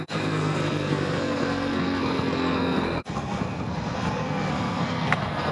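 Motorcycle engine running at a steady pull under way, with wind rushing over the microphone. The sound cuts out for an instant twice.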